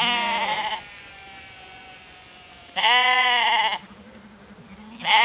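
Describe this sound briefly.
Zwartbles lambs bleating.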